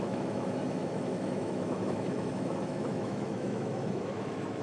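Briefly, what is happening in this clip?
Caterpillar C-13 diesel engine of a NABI 416.15 transit bus running under way.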